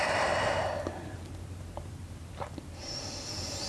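A woman's audible exhale, a sigh, at the start, fading away over about a second, followed by a quieter breath near the end.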